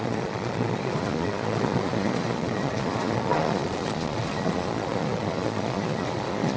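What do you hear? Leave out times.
Running noise of a moving Indian Railways passenger coach heard from inside the compartment: a steady rumble of the carriage travelling over the rails.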